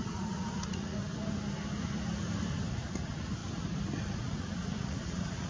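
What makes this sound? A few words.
ambient noise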